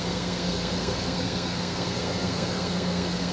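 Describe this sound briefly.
Steady hum and whine of an MTA Long Island Rail Road M7 railcar's equipment and ventilation, heard inside its small restroom.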